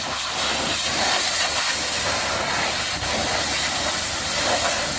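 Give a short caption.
High-pressure washer spraying water, a steady loud hiss.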